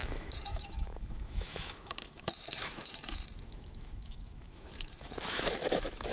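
Light metallic clinking and jingling, with short high ringing tones three times, as a winter pike tip-up (zherlitsa) is handled and set over an ice hole.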